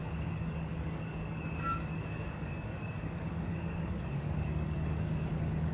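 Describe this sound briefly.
Intermodal freight train rolling away past a grade crossing: a steady low rumble of the train.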